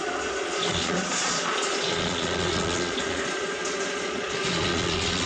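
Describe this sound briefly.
Handheld electric drain-cleaning machine running with a steady motor hum as its spinning spring cable works into a clogged bathroom floor drain, with water splashing. The hum falters briefly a couple of times as the cable is fed in.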